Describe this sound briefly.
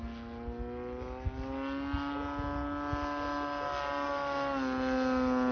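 Large RC Slick 540 aerobatic plane flying overhead on its DLE 55 single-cylinder two-stroke gas engine, a steady buzzing drone.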